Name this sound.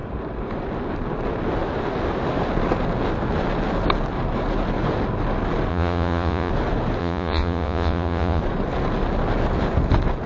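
motorcycle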